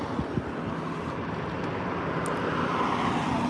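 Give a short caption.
Road traffic.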